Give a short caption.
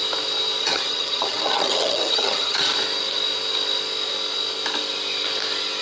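A steel spoon stirring milk in an aluminium saucepan on a gas stove, with a few light clicks of the spoon against the pan over a faint steady hum.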